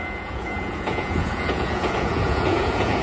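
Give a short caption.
A level-crossing warning bell rings steadily.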